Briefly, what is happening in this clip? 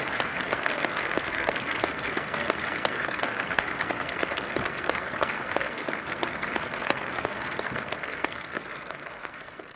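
Large audience applauding, dense and steady.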